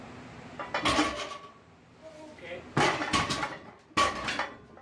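A heavily loaded barbell with bumper plates dropped to the floor and rolling, hitting the floor and nearby plates in three loud crashes with metallic ringing, the second and third about a second apart and the loudest.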